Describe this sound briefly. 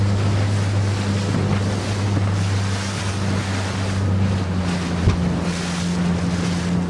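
Wind buffeting the microphone and water rushing and splashing past a motorboat's hull, with the boat's engine droning low underneath.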